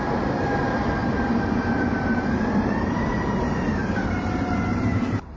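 Tatra T3-type tram running past, a steady rumble with a high whine that rises and then falls in pitch. The sound cuts off abruptly about five seconds in.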